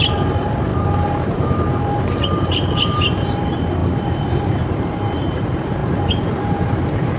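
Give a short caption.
Birds chirping in short clusters of quick calls over a steady low rumble of harbour background noise.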